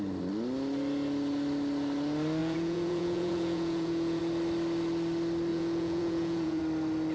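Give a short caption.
Cessna 152's four-cylinder Lycoming piston engine and propeller heard from inside the cabin.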